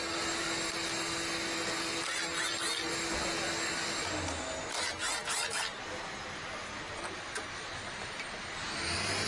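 Hard knocks and rattles of tools and parts being handled during radiator removal. There is a loud knock about two seconds in, followed by a short rattle, then another cluster of knocks around four and a half seconds in, with a few light ticks between.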